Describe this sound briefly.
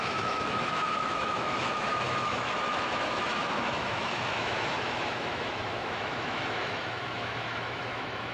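Jet airliner engines at takeoff thrust, from a Boeing 767 on its takeoff roll and a Boeing 777-300 powering up for takeoff.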